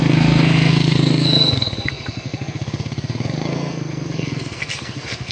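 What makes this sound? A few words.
engine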